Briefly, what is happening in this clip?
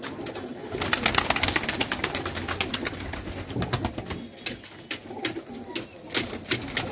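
A flock of domestic pigeons cooing together: a continuous low, warbling coo from many birds at once.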